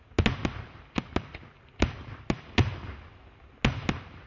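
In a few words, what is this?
fireworks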